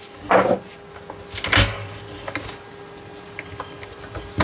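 Hard plastic parts of a toy 3D print machine being handled: a few separate knocks and clicks, the loudest about half a second in, as its translucent plastic cover is lifted off and the mold cup is slid out. A faint steady hum lies underneath.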